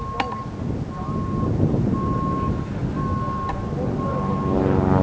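Vehicle reversing alarm beeping: five even single-tone beeps, about one a second, each about half a second long, over general outdoor background noise. Near the end the beeping stops and a louder steady drone sets in.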